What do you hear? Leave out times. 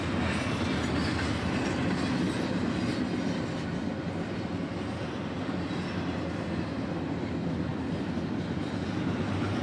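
Double-stack intermodal freight cars of a BNSF container train rolling past, a loud, steady noise of steel wheels running on the rails.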